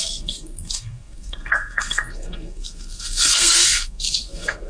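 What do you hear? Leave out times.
Wet robot-vacuum brush bar being handled over a sink after rinsing: water being squeezed and shaken out of its soaked bristles.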